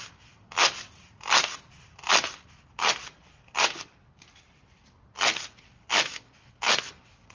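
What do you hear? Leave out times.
Knife slicing through a foam pool noodle.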